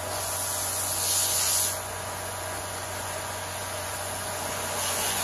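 Pressure washer running: a steady motor hum under the hiss of its water jet spraying. It starts suddenly and grows louder and hissier for about a second around one and a half seconds in.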